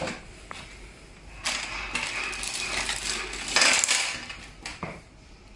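Plastic bag crinkling and small plastic Lamello connector fittings clicking against each other as a hand rummages through a bag of them, mostly from about one and a half to four seconds in, with a few lighter clicks before.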